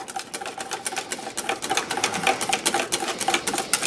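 Wire whisk beating a creamy soup-and-chicken-stock mixture in a stainless steel bowl, its wires clicking rapidly and unevenly against the metal.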